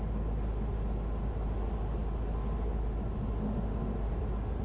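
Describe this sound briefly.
Steady drone of a Cessna 172's piston engine and propeller in flight, heard inside the cabin.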